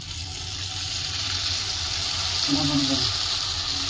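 Dahi bara fritters of urad dal batter sizzling in hot oil in a kadai as they are dropped in to deep-fry. The steady frying hiss starts at once and grows louder as more batter goes in.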